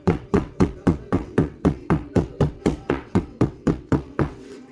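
Meat mallet pounding chicken breast fillets flat through plastic wrap on a wooden cutting board: a steady run of about four blows a second that stops shortly before the end.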